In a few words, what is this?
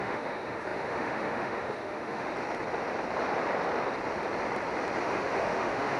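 wind noise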